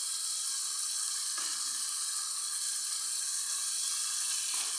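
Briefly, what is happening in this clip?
Minced beef, mixed vegetables and freshly added chopped tomatoes sizzling steadily in a frying pan as they are stirred with a wooden spoon.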